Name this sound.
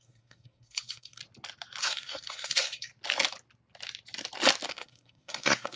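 card pack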